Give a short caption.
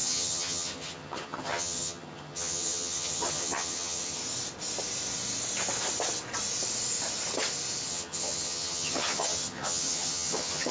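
Duplicolor aerosol spray can hissing in long bursts as clear coat is sprayed, one burst per pass along the panel.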